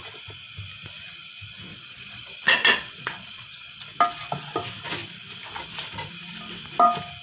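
Wooden spatula stirring minced meat and chopped green chillies in a metal cooking pot, with soft scraping and sharp knocks against the pot: a loud pair about two and a half seconds in, a few more a second or two later and one near the end, some with a brief ring.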